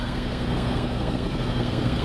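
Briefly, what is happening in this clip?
AutoGyro Calidus autogyro's engine and pusher propeller running steadily with wind rush on the landing run.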